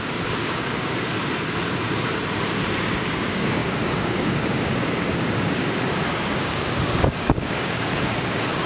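Delphi heater blower motor from a UAZ Patriot running on test, its fan giving a strong, steady rush of air, with a brief knock about seven seconds in. The motor's bushings have just been oiled, and it is working again.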